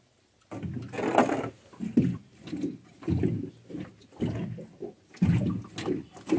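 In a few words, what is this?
boat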